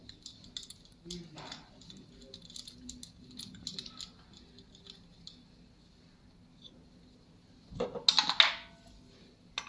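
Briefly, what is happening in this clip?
Irregular light metallic clicks, taps and rattles of hand tools and compression-tester fittings being worked on a bare diesel engine's cylinder head, as the tester is moved from one cylinder to the next.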